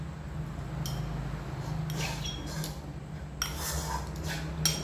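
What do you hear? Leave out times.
Metal spoon scraping and clinking in a ceramic rice bowl, with the mouth sounds of eating, in a series of short, irregular clicks and scrapes. A steady low hum runs underneath.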